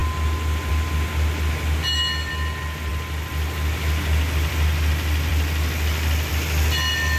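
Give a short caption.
Diesel train running steadily beside the platform, a loud low drone with a fast, even pulse.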